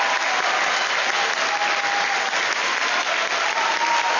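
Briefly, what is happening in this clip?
Audience applauding steadily after a tango performance, with a few voices calling out over the clapping.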